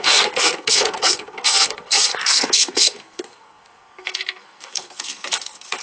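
Hand ratchet wrench clicking in quick repeated strokes as a 10 mm bolt is backed out. The clicking stops about two and a half seconds in, leaving a few faint clicks and knocks.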